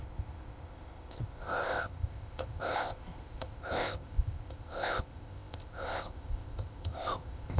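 A metal file rasping on a brass key blank, six even strokes about a second apart. It is deepening the number three cut while impressioning a key, to bring that cut down to the depth of a three cut.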